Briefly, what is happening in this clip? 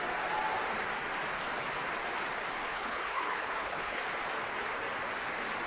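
Large theatre audience applauding steadily: dense, even clapping that holds at a constant level.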